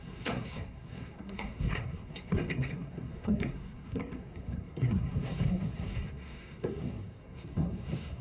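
Hands working a Samsung dryer's spring-loaded idler pulley arm by the drive motor: irregular clicks, knocks and rubbing of metal and plastic parts, with several sharper knocks.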